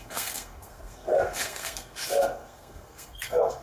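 A dog barking: three short barks about a second apart.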